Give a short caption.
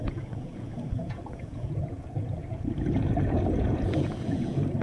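Scuba diver breathing through a regulator underwater.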